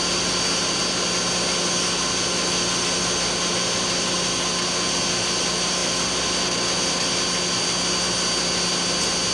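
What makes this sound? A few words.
impact crusher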